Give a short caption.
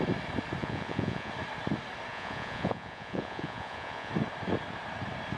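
Class 91 electric locomotive and its express coaches passing at speed: a steady rush and rumble of wheels on rails, with many irregular low thumps throughout.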